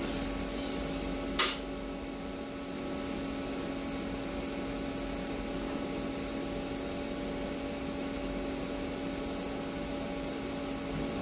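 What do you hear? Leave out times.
Steady electrical machine hum with a low, constant tone, broken by two sharp clicks.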